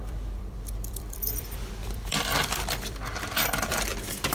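Metal key blanks and keyrings clinking and jangling together on a tabletop as they are handled, in two bouts of jingling about halfway through and again a second later, each opening with a sharp clink.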